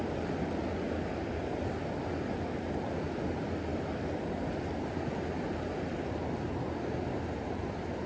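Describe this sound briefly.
Steady rushing of a fast creek flowing over rocks, a constant even noise with no change.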